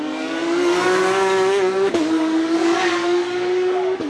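Porsche 991.2 GT3 Cup's 4.0-litre flat-six race engine at full throttle, passing and pulling away. Its note climbs steadily, loudest about a second in. There are two crisp upshifts, each a sharp crack and drop in pitch, about two seconds in and near the end.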